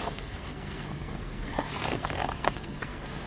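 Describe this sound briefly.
Steady high-pitched insect drone.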